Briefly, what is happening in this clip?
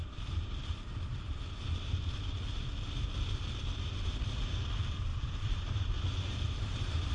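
BMW adventure motorcycle running at a steady cruising speed, its engine a constant low rumble under heavy wind rush on the microphone.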